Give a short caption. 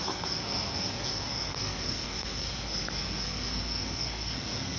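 Cricket chirping: a steady, high-pitched pulsing trill that runs on without a break.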